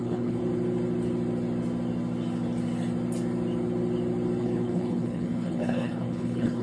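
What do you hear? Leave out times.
Countertop microwave oven running mid-cycle, a steady low hum.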